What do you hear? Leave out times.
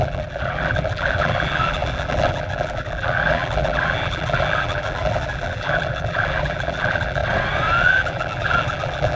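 Remote-control car's motor and drivetrain whining as it drives, the pitch rising and falling repeatedly with changes of speed, over a steady rumble of its tyres on asphalt, heard from a camera mounted on the car itself.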